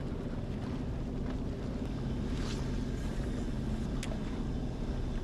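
Sea-Doo Explorer Pro 230 jet ski engine idling steadily, with a single sharp click about four seconds in.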